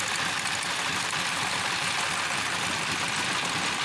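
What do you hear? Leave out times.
Two-wheel walking tractor's single-cylinder diesel engine running steadily, with a rapid, even firing beat.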